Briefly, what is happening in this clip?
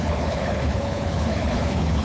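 Cabin sound of a Wright GB Kite Hydroliner hydrogen fuel-cell bus on the move: the electric drive's whine glides up and down in pitch with road speed over a steady road rumble and small rattles.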